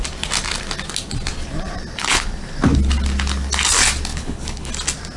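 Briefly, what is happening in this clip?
Foil wrapper of a Panini Prizm Basketball hobby pack being torn open and crinkled by hand.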